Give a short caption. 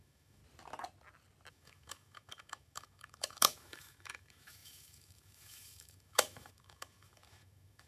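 Glossy slime being pressed, poked and peeled up from a plastic tray by fingers: scattered sticky clicks and pops.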